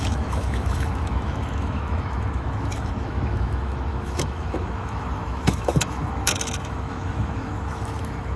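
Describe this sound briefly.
A hooked largemouth bass splashing and thrashing at the surface beside a boat while it is reeled in.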